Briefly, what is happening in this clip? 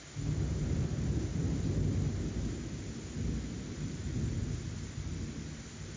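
Rain falling steadily with a hiss.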